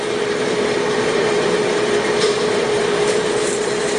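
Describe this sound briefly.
Bandsaw running with a steady hum.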